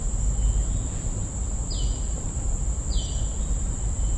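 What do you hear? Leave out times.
Outdoor insect chorus.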